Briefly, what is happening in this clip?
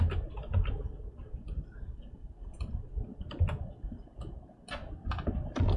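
Irregular clicks and taps of a computer keyboard and mouse, a few at a time with short gaps between.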